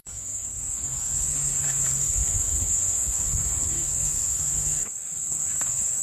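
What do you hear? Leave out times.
Steady, high-pitched drone of insects in the forest, changing abruptly several times.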